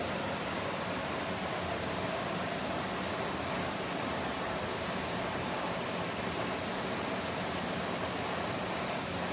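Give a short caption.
Bed-type milling machine running under power: a steady, even rushing whir that does not change.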